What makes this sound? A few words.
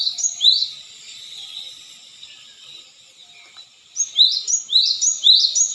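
tit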